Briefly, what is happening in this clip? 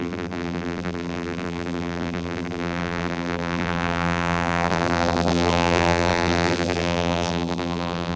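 Road traffic: a vehicle passes close by.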